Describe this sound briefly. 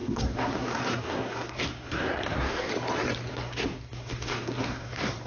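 Slime mixed with foam beads being squeezed, stretched and folded by hand in a glass dish: wet squishing with many sharp clicks and pops.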